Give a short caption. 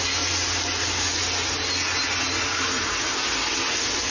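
Steady hiss of water running from a handheld tub sprayer during a dog's bath.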